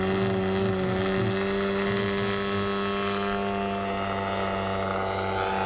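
Hornet HE125 125cc petrol engine of a large RC Carbon Cub model airplane running steadily in flight, driving its 29-inch propeller; the pitch sags slightly near the end.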